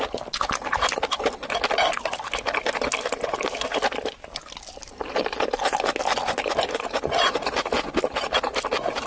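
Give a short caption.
Close-miked wet chewing of a mouthful of curried rice and chicken feet: a dense run of small sticky mouth clicks, broken by a few short pauses.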